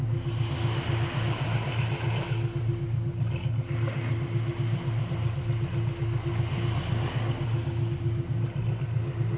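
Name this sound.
sea waves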